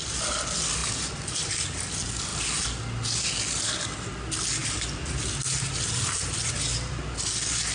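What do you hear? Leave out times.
Foam beads crackling and rustling under a hand that presses and spreads them over slime in a glass bowl, in irregular bursts.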